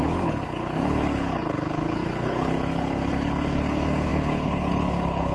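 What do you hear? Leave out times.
Honda 450 dirt bike's single-cylinder four-stroke engine running under the rider, heard from on board.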